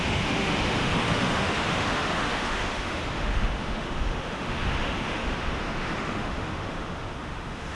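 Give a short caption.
Sea waves washing under wind: a steady rushing that swells and eases several times.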